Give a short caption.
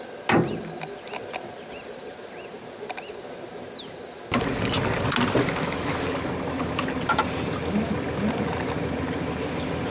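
Outdoor nature ambience changing at each cut.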